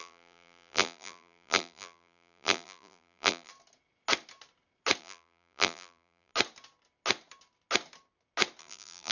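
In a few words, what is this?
airsoft gun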